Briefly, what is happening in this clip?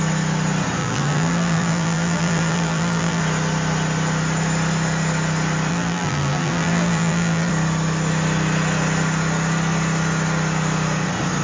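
Engine of a portable band sawmill running steadily.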